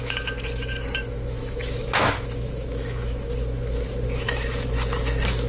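Small metal clicks and clinks of a 1-2 accumulator valve and its parts being worked out of the bore of a TH475 (TH400) transmission valve body and laid down, with one louder knock about two seconds in, over a steady low hum.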